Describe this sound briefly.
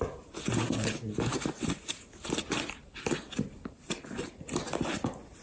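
Ragdoll cat pawing into a cardboard tissue box and biting at it: irregular crinkling, scratching and tearing of paper and cardboard with a few sharp clicks, in bursts with quiet gaps between.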